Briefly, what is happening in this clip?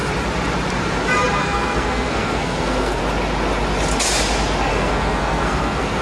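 Road traffic at a curbside.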